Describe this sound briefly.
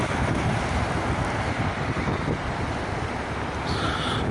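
Steady low rumble of a vehicle on the road, with wind noise on the microphone.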